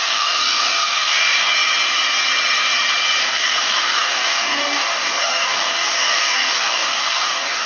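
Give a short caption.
Conair Infinite Spin hot-air spinning brush running on high: a steady rush of blown air with a thin high whine from the motor. The whine breaks briefly a few times.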